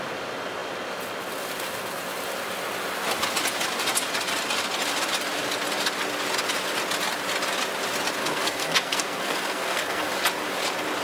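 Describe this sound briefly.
Skid-steer loader engine running steadily while the hydraulic auger of a Danuser Mega Mixer bucket turns through a batch of bagged concrete mix.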